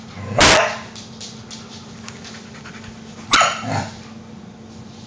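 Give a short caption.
A dog barking.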